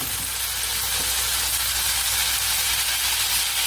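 Drained spaghetti and agretti sizzling in hot oil in a frying pan: a steady hiss that grows a little louder, with a spaghetti spoon stirring through the pasta near the end.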